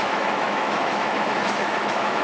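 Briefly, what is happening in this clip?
Vogelsang XRipper twin-shaft grinder running on a meat processing line.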